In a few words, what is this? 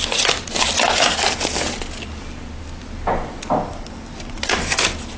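plastic bag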